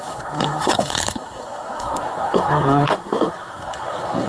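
Scattered light clicks and knocks of hands handling things, with two brief low-pitched tones, the first less than a second in and the second near the middle.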